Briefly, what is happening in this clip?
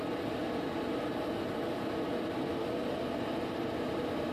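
Steady whirring hum of running ventilation: an even noise with no distinct events.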